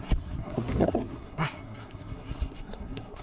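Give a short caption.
Water slapping against a fishing kayak's hull, with wind on the microphone and a knock now and then.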